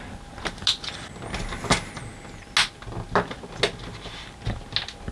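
Small, sharp plastic clicks and snaps, irregularly spaced, the loudest about two and a half seconds in, as a small screwdriver prises apart the clipped-together halves of a soft-plastic lever-type wire connector.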